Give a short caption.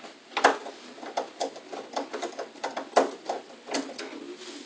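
Irregular clicks, snaps and scrapes of wire strippers and stiff 10-gauge copper wire being worked in a metal breaker panel, stripping the insulation and fitting the wire to the breaker.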